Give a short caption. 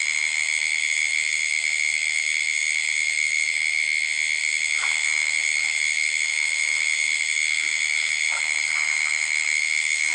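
Steady shrill night chorus of insects and frogs at a waterhole: one piercing high tone with fainter layers above it, running unbroken. Faint splashes and trickles of water from an elephant drinking come and go over it.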